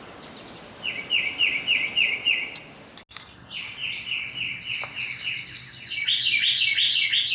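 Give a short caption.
Songbirds singing.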